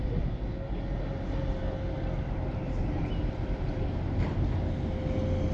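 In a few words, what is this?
boat engine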